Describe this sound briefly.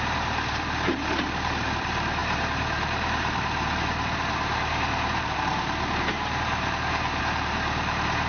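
2001 John Deere 410G backhoe's 4.5-litre four-cylinder diesel engine running at a steady speed.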